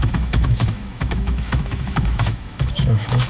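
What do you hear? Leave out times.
Typing on a computer keyboard: a run of irregular keystrokes.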